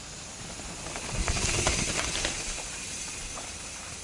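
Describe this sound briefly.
Mountain bike tyres rolling fast over a loose gravel and dirt downhill trail, with rattles and crackles from the stones and the bike. The sound swells as riders come closer.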